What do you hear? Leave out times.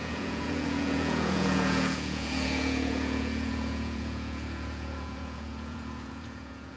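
A motor vehicle driving past on the road.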